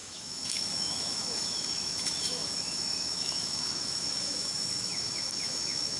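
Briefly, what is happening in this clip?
Outdoor insect noise.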